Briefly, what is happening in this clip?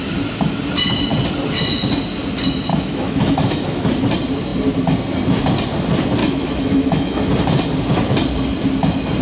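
Thameslink Class 700 electric multiple unit running along the platform.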